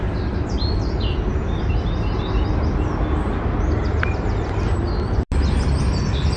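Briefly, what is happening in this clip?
Outdoor park ambience: small birds chirping and trilling over a steady low rumble.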